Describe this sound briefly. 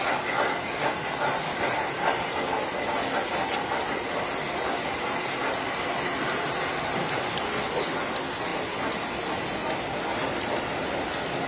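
Tinplate model trains running on metal track: a steady rumble with rapid clicking and clatter of metal wheels.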